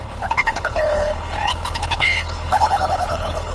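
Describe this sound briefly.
Tractor engine running steadily.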